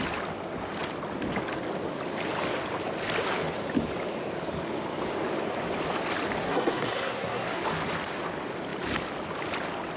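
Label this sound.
sea waves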